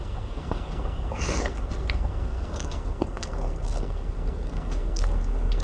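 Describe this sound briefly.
Close-miked chewing and mouth smacks of a man eating rice and curry, with wet squishes of fingers mixing food on the plate, over a steady low hum.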